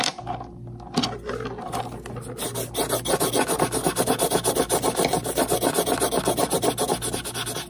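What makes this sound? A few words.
paintbrush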